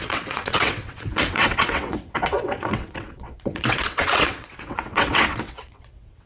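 A tarot deck shuffled by hand, the cards slapping and flicking together in a run of quick, clicky bursts that dies away about five and a half seconds in.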